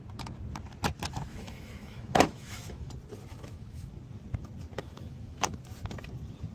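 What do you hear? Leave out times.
Scattered clicks and knocks of plastic interior trim being handled and fitted into place in a car's footwell, with a few sharper snaps.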